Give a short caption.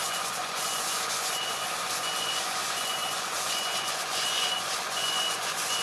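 Kubota ARN460 crawler combine harvester's diesel engine running steadily with its machinery and tracks.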